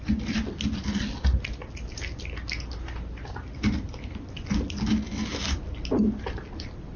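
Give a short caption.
A cat licking and biting into a wedge of juicy watermelon: irregular wet smacking and crunching clicks.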